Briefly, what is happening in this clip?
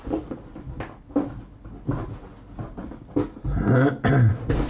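Trading cards and plastic card holders being handled: rustling, light taps and clicks as cards are flipped through and set into clear stands.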